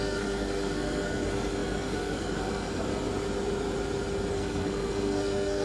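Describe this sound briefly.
Four-head CNC router running, its spindle routing a wood panel: a steady, loud machine whine over constant cutting and extraction noise.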